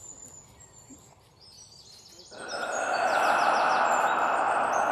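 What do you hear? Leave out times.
Birds chirping, with runs of quick falling chirps repeated several times.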